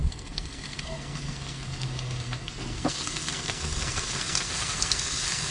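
Bacon-wrapped goat backstraps sizzling on a hot barbecue grill over coals. The sizzle grows louder about halfway through as the meat is laid on the grate, with light clicks of metal tongs.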